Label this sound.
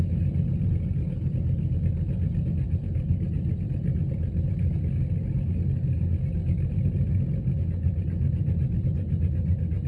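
boat engine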